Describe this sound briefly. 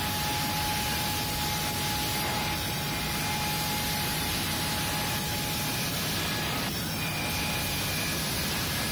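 Sawmill production-line machinery running: a loud, steady din of electric motors, chain drives and board conveyors, with a steady whine over it.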